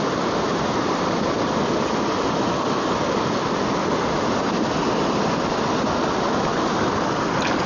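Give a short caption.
Steady rush of a rainforest creek running over a shallow riffle of rapids.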